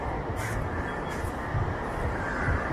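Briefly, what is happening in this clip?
Crows cawing over a steady rush of wind and beach noise on the microphone.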